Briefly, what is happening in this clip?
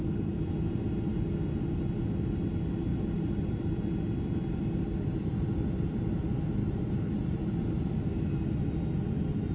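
Steady roar of a Boeing 767-300ER's jet engines and airflow heard inside the cabin during descent on approach to landing, with faint steady whining tones over the roar.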